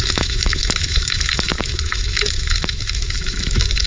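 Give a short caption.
Water noise picked up by a diver's camera in the sea: a steady low rumble with many scattered sharp clicks and crackles.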